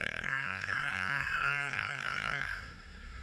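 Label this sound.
ATV engine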